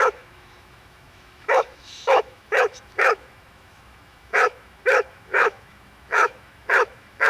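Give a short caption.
Golden retriever barking: about fifteen short, sharp barks in three quick runs with brief pauses between them. These are demand barks, calling for something to be thrown.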